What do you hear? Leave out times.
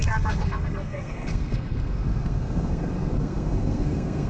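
Wind and road noise of a moving car with its rear window open, a steady low rumble with wind buffeting the microphone.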